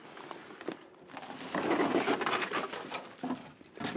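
Dry fallen leaves crunching and rustling, loudest in the middle, with a few sharp crackles near the end.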